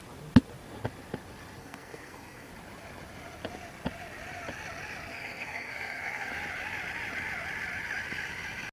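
Small electric motor and gearbox of an RC scale model truck whining as it crawls over sand, the wavering whine rising and growing louder as the truck comes close. A few sharp clicks come first, the loudest about half a second in.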